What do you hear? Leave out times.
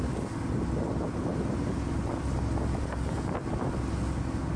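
Wind rumbling on the microphone: a steady low rumble with a few faint ticks.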